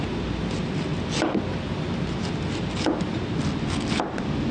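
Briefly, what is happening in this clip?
Chef's knife slicing pineapple and knocking on a plastic cutting board.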